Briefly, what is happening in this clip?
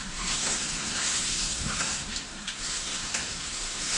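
Dry hay rustling and crackling as it is handled at a bale: a steady crackly hiss with scattered sharp clicks.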